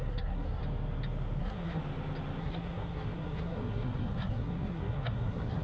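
Diesel engine of a Kenworth T680 semi truck running steadily, heard from inside the cab, with its note shifting about one and a half seconds in. A regular light ticking runs alongside it, about two ticks a second.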